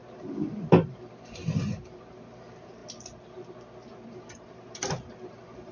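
A few soft clicks and knocks from eating at the table, the loudest about half a second in, over a faint steady hum.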